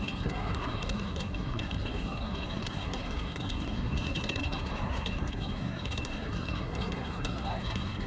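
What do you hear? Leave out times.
A spinning reel being cranked under load as a hooked porgy is reeled in, over steady outdoor background noise and faint distant voices.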